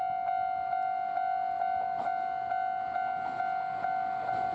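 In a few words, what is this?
crossing bell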